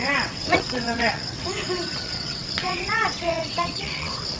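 A steady, high-pitched insect drone runs through, with short snatches of indistinct voices talking now and then.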